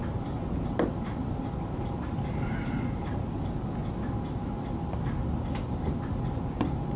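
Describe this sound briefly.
Steady low room hum with a few sharp, irregular clicks, two of them louder than the rest: small hobby tools touching the brass photo-etch fret as a knife blade is brought to the part.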